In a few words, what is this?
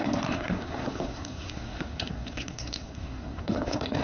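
packaging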